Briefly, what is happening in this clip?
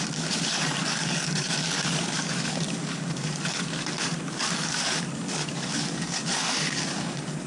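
Plastic packaging crinkling and rustling as a weather-station part is unwrapped and handled, with a few sharp clicks along the way.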